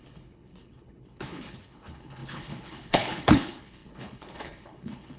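Scissors cutting through packing tape and cardboard on a shipping box. A series of sharp scraping cuts starts about a second in, with the loudest two close together near the middle.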